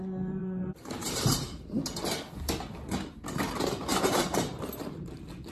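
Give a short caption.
Rustling and clattering of flat-pack furniture parts and packaging being handled, with irregular clicks and knocks.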